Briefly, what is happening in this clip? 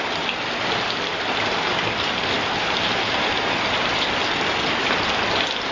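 Heavy rain falling steadily on leaves and trees: a dense, even hiss of drops that holds constant throughout.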